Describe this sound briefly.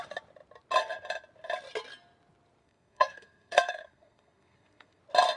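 Stainless steel containers and a tin can clinking and knocking together as they are handled.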